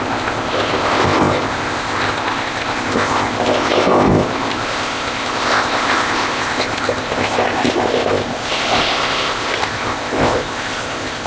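Shoreline ambience: wind on the microphone and small waves washing against a seawall, an even rushing sound with a brief louder surge about four seconds in.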